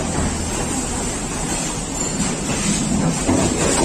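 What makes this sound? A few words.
dishes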